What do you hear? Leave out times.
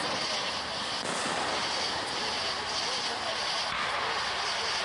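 Fireworks display.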